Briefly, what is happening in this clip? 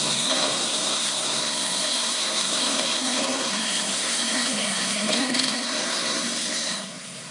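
Wood lathe running while a hand-held turning tool cuts the inside of a thin-walled wooden goblet, a steady scraping noise.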